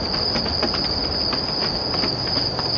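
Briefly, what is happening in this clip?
Crickets chirping steadily in a high, even band, with faint scattered clicks and rustles.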